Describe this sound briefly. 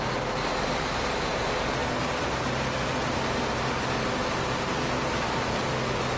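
Steady, loud noise of high-pressure water spray over a running engine from tunnel-washing equipment.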